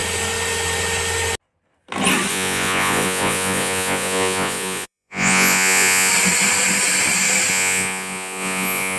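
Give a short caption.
Corded electric drill spinning up and boring a hole through the top panel of a counter drawer, with a steady motor whine.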